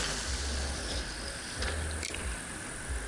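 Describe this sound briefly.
Casting a spinning rod.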